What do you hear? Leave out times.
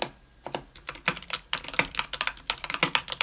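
Typing on a KBDfans Tofu 65% aluminum mechanical keyboard with lubed Everglide Oreo tactile switches, an aluminum plate and GMK keycaps.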